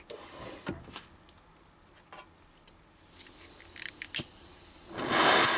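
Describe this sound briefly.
Small gas blowtorch.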